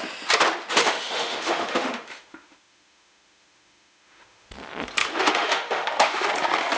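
Loud clattering and crashing of a scuffle, with many sharp knocks in quick succession; it breaks off for about two seconds midway, then starts again.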